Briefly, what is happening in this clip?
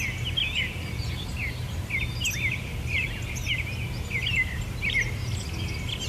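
Small birds chirping repeatedly in short notes over a low steady rumble.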